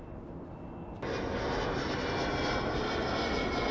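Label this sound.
airplane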